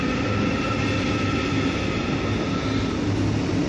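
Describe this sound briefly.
Deutsche Bahn ICE high-speed train rolling slowly along a station platform.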